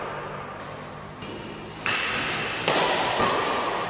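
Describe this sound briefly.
Badminton rackets striking a shuttlecock in a doubles rally.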